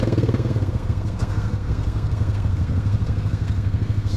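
Small engine of a homemade vehicle running at low speed with a steady rapid pulse, a little louder in the first second before settling.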